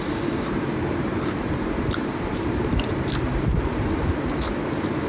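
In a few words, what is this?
eating noodles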